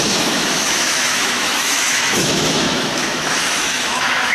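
Ice hockey rink noise with shouting voices and knocks, then about four and a half seconds in a referee's whistle blows one long, steady blast.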